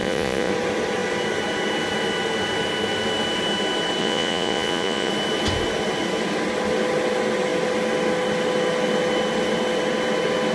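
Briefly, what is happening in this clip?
Domestic vacuum cleaner running steadily, its hose nozzle sealed into plastic film wrapped around a foam cushion, sucking the air out so the film pulls tight and compresses the foam. The motor's whine grows slightly louder as the airflow is choked.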